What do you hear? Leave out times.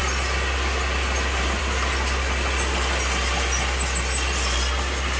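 Heavy construction machine's diesel engine running steadily with a deep, even hum.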